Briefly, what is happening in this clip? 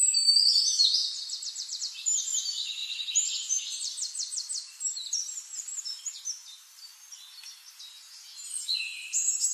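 Songbirds singing: overlapping chirped phrases and fast high trills, coming in louder bursts that come and go.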